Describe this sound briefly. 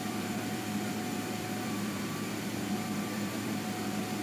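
Steady cabin drone inside a Boeing 777-300ER taxiing, its GE90 engines at idle and the air conditioning running: a low hum with a few steady whining tones over an even rush of air.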